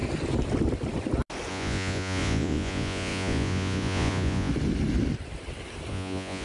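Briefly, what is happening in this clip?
Wind buffeting the microphone over shallow seawater washing across a reef flat, a steady rushing noise.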